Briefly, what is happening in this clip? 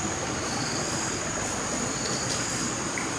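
Insects calling in a steady high-pitched drone.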